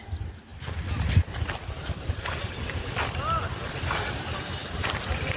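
Wind buffeting the microphone: a low, uneven rumble that comes in about half a second in and keeps on.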